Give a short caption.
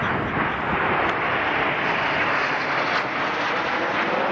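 A formation of Canadair CT-114 Tutor jet trainers flying over, the steady rushing noise of their single turbojet engines.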